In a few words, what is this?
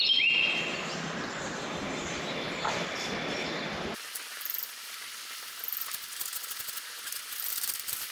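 bird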